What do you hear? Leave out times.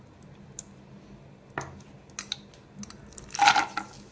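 Kitchen clatter and scraping around a nonstick kadai of hot ghee.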